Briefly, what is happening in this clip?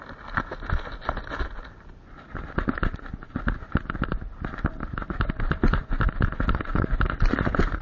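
Dense, rapid crackling and thuds, picked up by a camera on a German Shepherd's harness as the dog runs and tussles through dry heather and grass.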